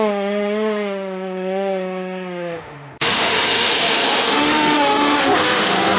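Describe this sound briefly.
Honda Civic rally car's four-cylinder engine revving hard and changing gear as it passes on a gravel stage, fading as it goes away.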